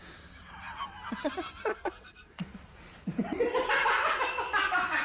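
A man laughing: short snickers at first, then loud, rapid laughter from about three seconds in.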